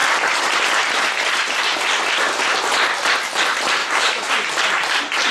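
Audience applauding: a dense clatter of hand claps that grows sparser and more separate toward the end.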